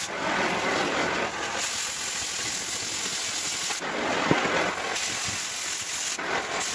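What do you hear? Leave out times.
Oxy-fuel cutting torch hissing as it cuts through steel plate, after a few light clicks.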